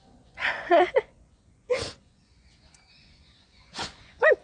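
Dog giving short snorts and huffs while play-wrestling with a cloth: a longer one about a second in, brief ones at about two and four seconds, then a short pitched vocal sound near the end.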